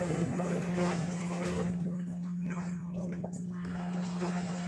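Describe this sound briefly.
Small sea waves washing and trickling among shoreline rocks, rising and falling in surges, with a steady low hum underneath.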